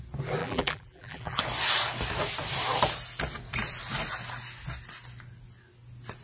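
A paper trimmer's scoring blade is drawn along a sheet of patterned cardstock, a scraping, hissing stroke, with the paper sliding and a few light clicks from the trimmer.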